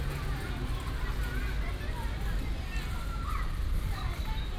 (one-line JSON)
{"title": "青年公園, Taipei City - in the Park", "date": "2017-04-28 15:20:00", "description": "in the Park, traffic sound, bird sound, Children's play area", "latitude": "25.03", "longitude": "121.51", "altitude": "17", "timezone": "Asia/Taipei"}